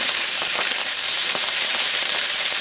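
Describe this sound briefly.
Oil-marinated chicken breasts sizzling steadily on a hot ridged grill pan.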